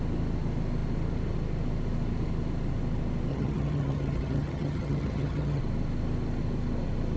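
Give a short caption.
An engine running steadily, a constant hum with a low drone.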